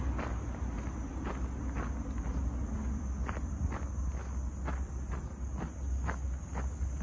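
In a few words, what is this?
footsteps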